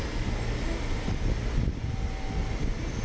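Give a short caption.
Steady low rumble of a train.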